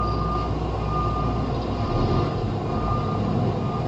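Garbage truck's reversing alarm sounding three half-second beeps at one high pitch, over the steady low running of the truck's engine as it backs up.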